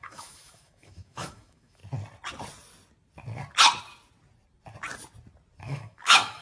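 A French bulldog giving a run of short barks and grumbles, about one a second, to beg for a piece of banana held out to it. The two loudest barks come a little past the middle and near the end.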